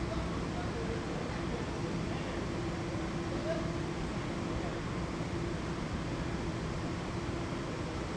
Medan Gopeng, Ipoh, Perak, Malaysia - drone log 22/02/2013
Ipoh bus terminal
(zoom h2, build in mic)
22 February 2013